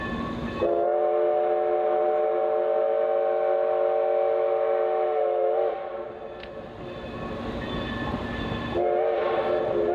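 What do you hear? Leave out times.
Steam locomotive whistle sounding two long blasts, each a steady chord of several notes.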